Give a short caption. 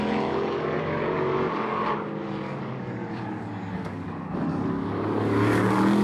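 Modified race car engine.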